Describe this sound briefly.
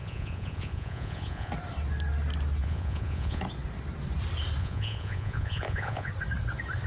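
Duck eggs being picked out of a ground nest and set into a plastic bowl, with scattered knocks and clicks as shells touch the bowl and each other, over rustling in dry leaves. Short bird calls come and go.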